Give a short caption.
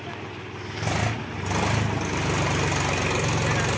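Mahindra tractor's diesel engine running.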